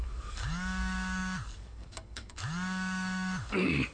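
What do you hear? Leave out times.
Mobile phone buzzing on a wooden bedside table with an incoming call.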